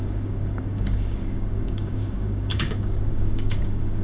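Computer keyboard keys and mouse clicks, a few sharp scattered clicks over a faint low hum.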